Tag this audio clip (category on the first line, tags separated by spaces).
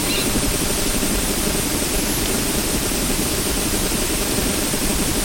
Soundscapes > Nature
Dendrophone soundscape weather-data field-recording nature sound-installation phenological-recording natural-soundscape raspberry-pi data-to-sound artistic-intervention alice-holt-forest modified-soundscape